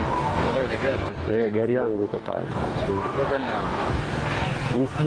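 Roadside traffic noise with a motor vehicle's engine running close by, a steady low hum through the middle, under men talking.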